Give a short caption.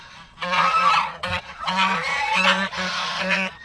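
Geese honking: a run of repeated harsh honks, short and closely spaced, with some calls overlapping.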